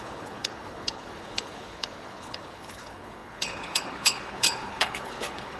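Light ticking taps about twice a second over a steady hiss, then a quick cluster of louder metallic clinks with a brief ringing about four seconds in.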